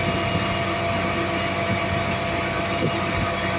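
Asphalt paver's diesel engine running steadily at an even pitch.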